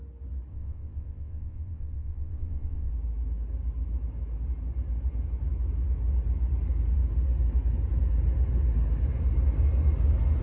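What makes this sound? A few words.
diesel locomotive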